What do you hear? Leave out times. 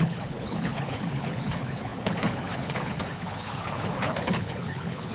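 7¼-inch gauge miniature railway train running along the track, heard from one of its open passenger cars: a steady drone from the diesel locomotive, with irregular clicks from the wheels over the rail joints.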